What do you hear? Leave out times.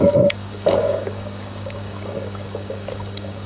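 Muffled water sound picked up by a camera held underwater just below the surface: sloshing and gurgling, with a steady low hum and scattered knocks and splashes.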